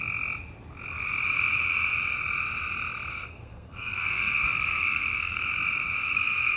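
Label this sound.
animal chorus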